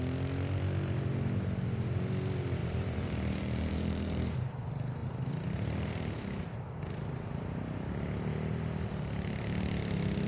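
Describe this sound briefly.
Elstar Tank 250cc quad bike's engine revving up and down again and again as it is driven hard in tight turns.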